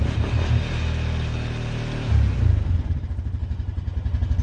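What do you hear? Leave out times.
Honda Rancher 420 ATV's single-cylinder engine running.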